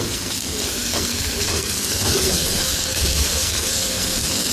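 Linguiça sausages sizzling steadily on a charcoal grill as the halved pieces are turned over with a metal grill fork.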